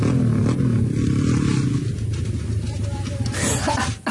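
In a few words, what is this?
laughter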